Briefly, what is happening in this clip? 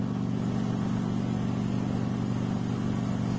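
Helicopter engine and rotor noise heard inside the cockpit.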